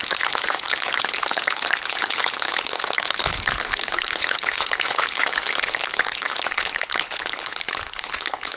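Crowd applauding: steady clapping from many hands.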